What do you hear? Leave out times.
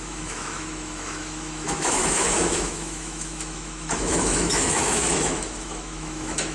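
Rear-loading garbage compactor truck with its engine running steadily while the hydraulic bin lifter tips a steel dumpster bin into the hopper.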